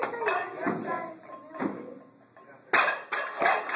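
Loaded barbell with bumper plates dropped onto a lifting platform about three seconds in: a sudden loud crash, then a couple of quicker knocks and clinks as the bar bounces and settles.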